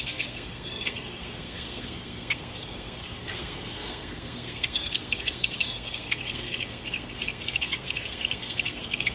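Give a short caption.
Wild birds chirping and singing continuously in fast trills and short repeated calls, over a faint steady low hum.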